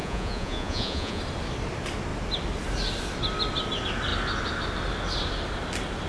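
Outdoor ambience: small birds chirping in short, high calls, with a quick run of chirps about three to four seconds in, over a steady low rumble.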